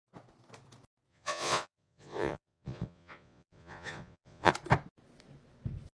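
Short separate bursts of kitchen handling noise: knocks, clicks and rustles as cabinet doors and plastic storage organizers are handled, with a few sharp knocks among them.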